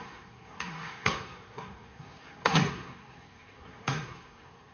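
Anti-friction ring being unscrewed by hand from the core drill motor's threaded spindle: a series of about six sharp clicks and light knocks, the loudest about three seconds in.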